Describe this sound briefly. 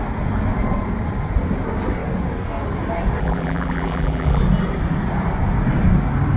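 City road traffic.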